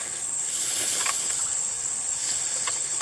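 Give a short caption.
A steady, high-pitched drone of insects, with scattered light clicks and taps as hand tools and small screws are handled.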